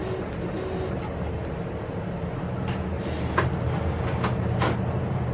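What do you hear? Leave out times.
Irregular small clicks and ticks of plastic opening picks and a prying tool against the iPad's glass and aluminium frame as the glued screen is worked loose, over a steady low hum.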